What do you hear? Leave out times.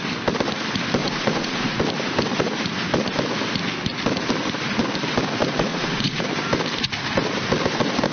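Aerial fireworks shells and crackling stars bursting in a dense, unbroken barrage of bangs and crackles, loud enough to sit near the recorder's limit.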